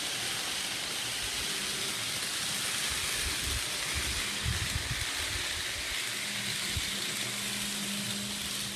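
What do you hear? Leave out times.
N scale model trains running on a layout: a steady hiss with a faint low motor hum that fades in and out.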